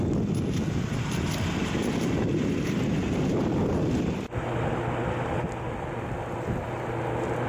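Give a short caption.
Wind buffeting the microphone over an ambulance driving past on a snowy street, with no siren. After an abrupt cut, a steadier wind hiss carries a constant low hum.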